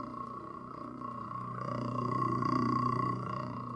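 Kitchen sink garbage disposal running, a steady low motor hum that grows somewhat louder about two seconds in.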